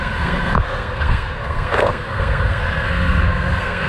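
Sea-Doo personal watercraft's engine running steadily at cruising speed, with water rushing along the hull. Two short knocks, about one and two seconds in, come as the hull strikes the chop.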